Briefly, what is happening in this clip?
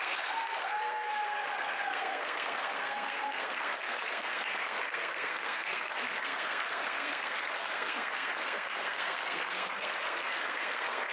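Banquet audience applauding steadily.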